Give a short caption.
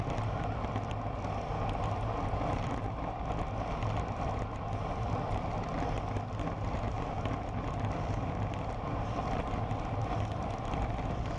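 Steady rush of wind over a bike-mounted camera's microphone, mixed with tyre noise on asphalt, from road bikes riding in a group at about 45 km/h.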